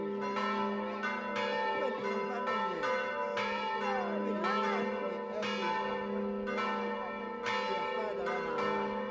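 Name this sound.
church bell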